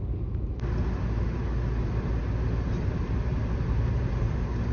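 Steady low road rumble of a car travelling along a highway. A brighter rush of noise joins it abruptly about a second in.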